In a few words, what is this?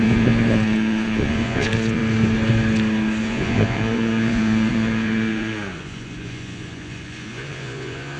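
jet ski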